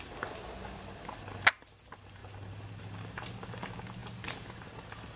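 A saucepan of black walnut husks in water boiling on an electric stove, the dark liquid bubbling and popping softly and steadily. There is one sharp click a little before one and a half seconds in, and a faint low hum under it.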